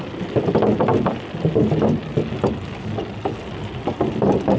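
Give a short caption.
A bicycle ridden over an uneven path, rattling and knocking irregularly, with rumbling ride noise picked up by a chest-mounted camera.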